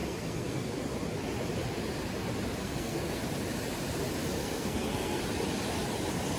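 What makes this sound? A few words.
rapids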